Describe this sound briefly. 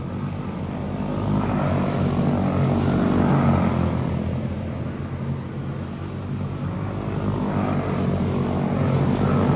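Quarter midget race cars' Briggs & Stratton Animal single-cylinder engines running flat out in a buzzing pack.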